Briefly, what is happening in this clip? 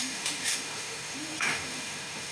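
Wooden spoon stirring whisked yogurt into sizzling tomato-and-spice masala in a steel pan.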